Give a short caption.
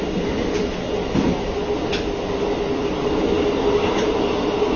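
Diesel train running along the line, heard from inside the driver's cab: a steady engine drone under wheel and track noise, with occasional faint rail clicks.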